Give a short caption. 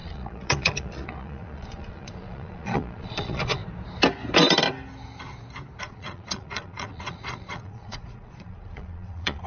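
Irregular metal clicks and clinks of a wrench being fitted to and swung on the forcing screw of a SeaStar steering-arm puller, slowly pressing the steering arm off the cylinder's collar.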